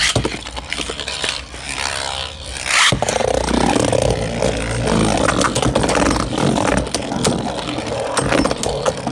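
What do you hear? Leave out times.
Two Beyblade spinning tops, Brave Valkyrie and Mirage Fafnir, battling in a plastic Beyblade stadium. The first part holds only a few clicks and knocks.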